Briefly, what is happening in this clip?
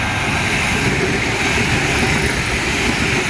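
Adelaide Metro 4000 class electric multiple unit approaching and running in alongside the platform.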